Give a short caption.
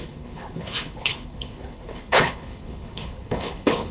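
A socket and bar being fitted to and worked on the steel bearing-cap bolts of a differential carrier: scattered metal clicks and clinks.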